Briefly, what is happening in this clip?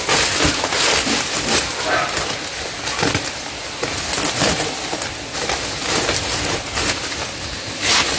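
Woven plastic fertilizer sacks rustling and crinkling in irregular scrapes and crackles as the neck of a sack is gathered and tied shut by hand.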